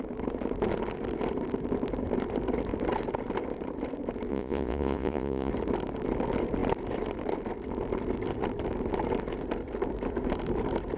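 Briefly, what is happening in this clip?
Mountain bike riding over a dirt woodland trail, heard through a handlebar-mounted camera: continuous knobby-tyre rumble with frame and cable rattle and wind noise, full of small knocks from the rough ground.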